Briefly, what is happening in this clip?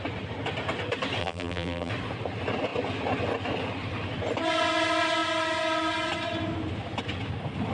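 Diesel locomotive running along the track, a steady rumble with the wheels clattering over the rails.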